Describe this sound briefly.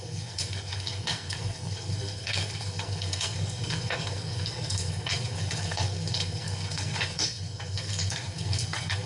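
Fire crackling in a fireplace: irregular pops and snaps over a steady low background.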